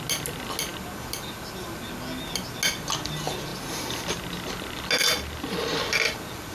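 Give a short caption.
Small metal knife clicking and scraping against a glass dish while cutting up watermelon chunks.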